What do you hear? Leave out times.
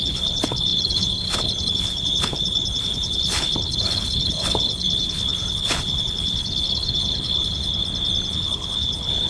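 Crickets chirping steadily, with scattered sharp clicks and light knocks here and there.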